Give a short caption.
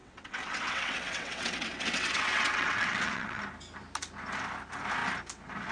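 Toy trains pushed by hand along wooden railway track.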